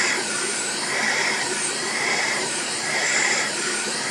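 Hot air rework station nozzle blowing over a laptop motherboard chip soaked in liquid flux, boiling off the flux's alcohol. A steady airflow hiss that swells and fades about once a second.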